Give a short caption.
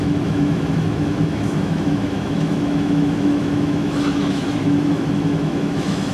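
Cabin noise inside a Boeing 777-200 taxiing: the steady drone of its engines at taxi idle over an even rush.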